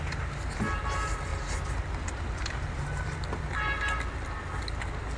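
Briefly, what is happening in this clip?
Steady low engine rumble, with small clicks and mouth noises from someone eating shellfish.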